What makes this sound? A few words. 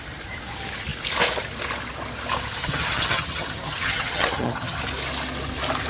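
engine, net splashing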